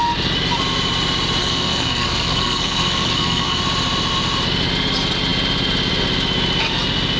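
John Deere X585 garden tractor's 25 hp liquid-cooled Kawasaki V-twin engine running steadily, with a thin high whine over it.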